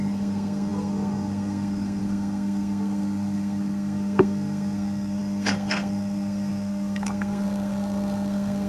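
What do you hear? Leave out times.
A steady low hum throughout.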